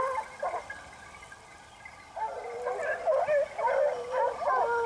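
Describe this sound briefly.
A pack of hunting hounds baying out of sight during a wild boar hunt, in repeated drawn-out calls.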